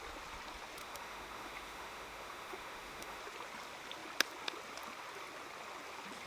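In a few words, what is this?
stream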